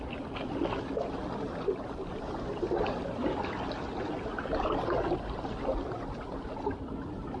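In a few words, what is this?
sea waves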